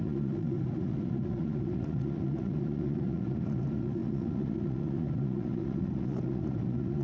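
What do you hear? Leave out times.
Steady cabin noise of a Boeing 777-200ER in the climb after takeoff, heard inside the cabin: a loud, low drone of jet engines and airflow with a faint constant whine.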